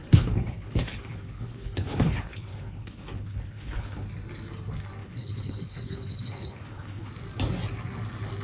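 Chicken pieces in spice paste frying gently in a frying pan, with a faint sizzle, as a spatula stirs and turns them, scraping and knocking against the pan several times.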